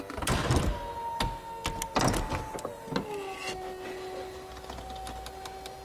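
BMW 4 Series Convertible's three-piece retractable hardtop closing. Its electro-hydraulic pump whines steadily, with three loud clunks from the roof mechanism in the first half. The whine drops in pitch about three seconds in.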